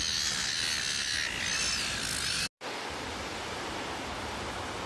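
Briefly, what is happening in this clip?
A flock of gulls calling.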